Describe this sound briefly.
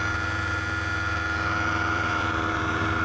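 Paramotor engine and propeller running steadily in flight.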